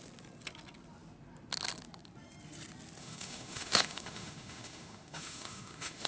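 Blocks of dry red dirt crumbling and crushing in the hands, with loose grit and dust falling into a tub of red powder. Sharp crunches come about one and a half seconds in and, loudest, about three and a half seconds in.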